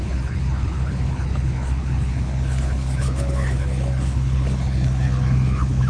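A steady low engine-like hum under faint background voices chattering.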